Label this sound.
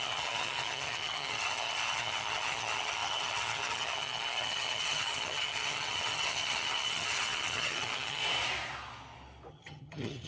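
hair dryer brush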